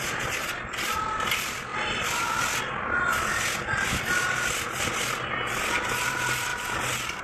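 Aluminium straight-edge bar dragged back and forth across a damp sand-and-cement mortar bed, a repeated gritty scraping in quick strokes. It is screeding the floor level before tiles are laid.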